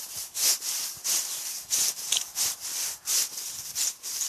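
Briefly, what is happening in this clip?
Footsteps walking along a grassy path with dry fallen leaves, a step at a steady walking pace, with rustling and the rub of a handheld phone.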